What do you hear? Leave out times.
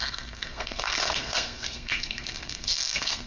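1992-93 Topps basketball wax-paper pack wrapper crinkling and tearing as fingers pick at and peel open its stubborn sealed seam.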